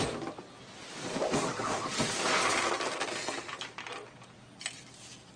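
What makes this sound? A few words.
alarm clock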